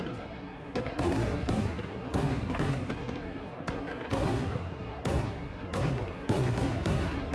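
Aerial firework shells bursting in a rapid barrage: sharp booms about one or two a second over a continuous din of overlapping bursts.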